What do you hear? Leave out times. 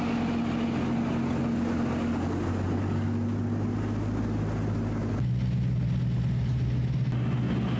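Tour speedboat's engine running at speed under a rush of wind and water.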